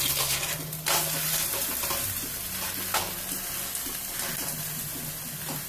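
Methi flatbread sizzling in oil on a hot tawa, a steady frying hiss, with a few sharp scrapes and taps of a metal spatula against the pan, the loudest about a second in.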